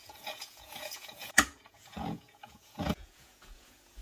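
Kitchen handling sounds: crockery and utensils being moved and knocked on a worktop while coffee is made. The loudest is a sharp clack about one and a half seconds in, followed by two duller knocks and a few light ticks.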